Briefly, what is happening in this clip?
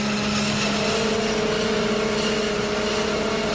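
Self-propelled forage harvester chopping standing maize, with a tractor and silage wagon running alongside.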